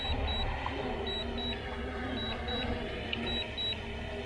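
DJI RC-N1 drone remote controller beeping during an automatic return-to-home landing: short high double beeps, a pair about every second, over a steady low hum.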